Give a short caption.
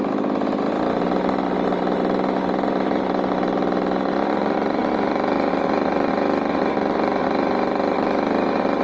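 Small two-stroke petrol engine of a DIY RC helicopter running steadily while the model stays on the ground.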